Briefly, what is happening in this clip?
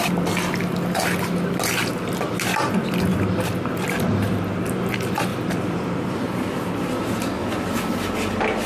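Hands tossing raw pieces of stinging catfish (shing) with turmeric and salt in a bowl: scattered clicks and knocks as the fish pieces hit the bowl, with a few louder knocks.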